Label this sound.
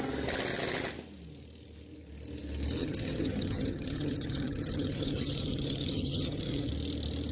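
motorcycle engine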